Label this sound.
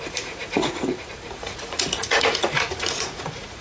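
Etch A Sketch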